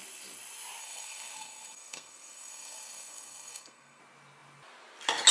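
Handheld battery milk frother whirring steadily as it whisks milk and cheese powder in a glass measuring cup, for nearly four seconds. Near the end, a loud clatter of ice cubes dropping into a ribbed glass tumbler.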